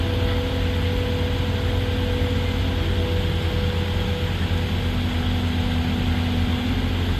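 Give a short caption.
A large engine idling, a loud, steady low drone that holds without a break.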